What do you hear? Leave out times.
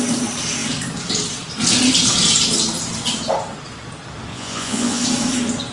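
Kitchen tap running into a stainless-steel sink while something is rinsed by hand.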